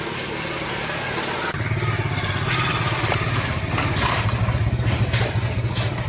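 Wood fire crackling in a clay charcoal stove, with scattered sharp clicks and knocks as sticks are handled. From about one and a half seconds in, a steady low engine-like hum starts and stays the loudest sound.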